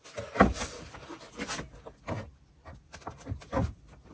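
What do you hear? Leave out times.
Plastic computer monitor knocking and scraping against its stand's mounting bracket as it is pushed and shifted into place.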